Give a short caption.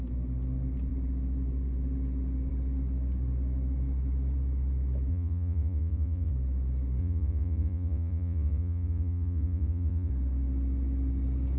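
PistenBully 600 Park snow groomer's diesel engine running steadily under load, a low drone heard from inside the cab as the front blade pushes snow.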